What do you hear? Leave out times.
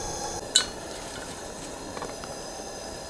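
Cooking over a wood fire.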